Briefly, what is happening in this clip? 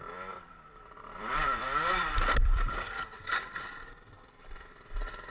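A moped engine revving up and down with its throttle stuck open.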